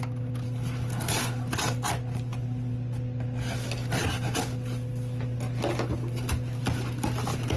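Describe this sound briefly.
Hands peeling the packing tape and label off a cardboard shipping box.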